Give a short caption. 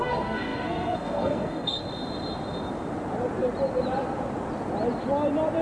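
Players' distant shouts on an open football pitch.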